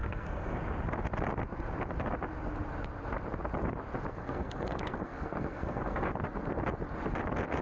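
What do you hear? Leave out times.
Wind buffeting the microphone of a two-wheeler in motion, a loud, continuous rush with gusty bumps, over road and traffic noise.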